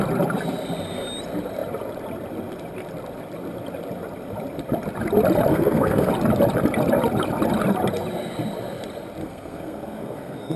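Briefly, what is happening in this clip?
Scuba diver breathing through a regulator underwater.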